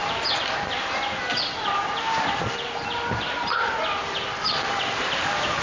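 Birds chirping: short, high, falling chirps repeated about once a second. A single sharp click just before the end.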